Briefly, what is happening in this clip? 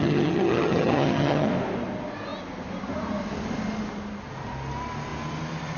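Lamborghini Aventador V12 engines. A car accelerates hard away, its pitch rising steeply.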